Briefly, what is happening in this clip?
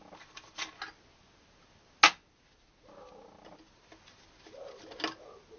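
Metal tools and parts clicking, scraping and clinking on the alloy casing of an NSU Max 250 engine being taken apart by hand. The clicks are irregular.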